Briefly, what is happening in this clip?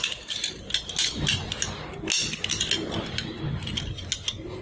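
Toy handcuffs clicking and their chain rattling as they are handled and taken off, many small clicks.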